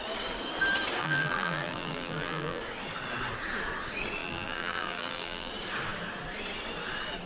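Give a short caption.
Several 1/12-scale electric RC pan cars' motors whining high and overlapping, each rising and falling in pitch as the cars accelerate down the straights and slow for the corners.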